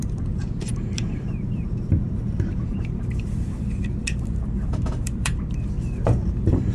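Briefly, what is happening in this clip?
Scattered sharp clicks and light knocks of Hi-Point C9 pistol parts being handled and pressed into place by hand.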